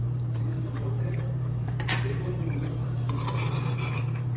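Cutlery striking a bowl while eating: one sharp clink about two seconds in, then a few lighter ringing clinks a second later, over a steady low hum.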